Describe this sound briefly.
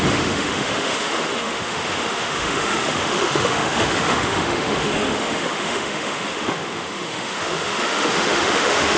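Small sea waves washing and breaking over shoreline rocks.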